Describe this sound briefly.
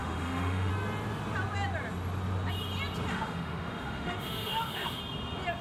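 City street traffic under a woman's voice reading aloud.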